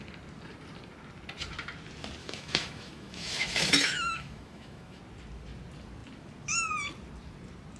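Young silver tabby kitten mewing: a louder, rough cry falling in pitch about halfway through, then a short high mew near the end. A few faint clicks come just before the first cry.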